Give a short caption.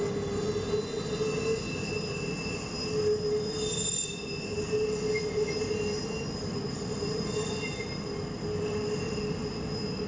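Norfolk Southern maintenance-of-way camp train cars rolling past on a sharp curve. A steady rumble runs under a high wheel-flange squeal at several pitches, with shorter squeals coming and going, as the wheels grind against the rail on the curve.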